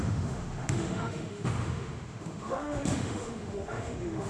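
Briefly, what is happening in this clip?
Basketballs bouncing on a hardwood gym floor in a large hall, with repeated sharp bounces under the indistinct chatter of many players.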